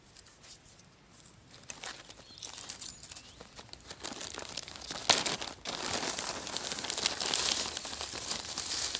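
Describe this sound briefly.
A clear plastic bag crinkling and rustling as it is handled, in several bouts of crackling.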